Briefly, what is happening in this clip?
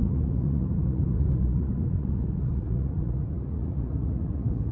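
Inside a moving car's cabin: a steady low rumble of engine and road noise, with a few brief knocks and rattles.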